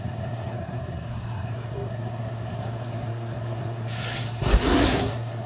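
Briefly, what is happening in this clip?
Steady low engine hum running throughout.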